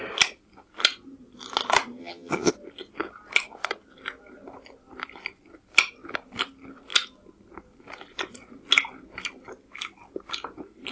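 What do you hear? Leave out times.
Close-miked chewing and mouth smacking while eating chicken curry with pulao rice by hand, a dense, irregular run of sharp wet clicks and crunches.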